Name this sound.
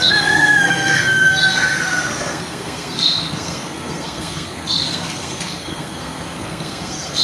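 bird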